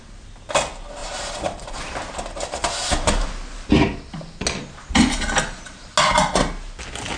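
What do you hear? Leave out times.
Food packaging crinkling and rustling as it is handled, with a few sharp knocks and taps in between.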